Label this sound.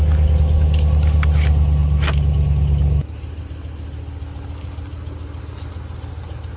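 pickup truck engine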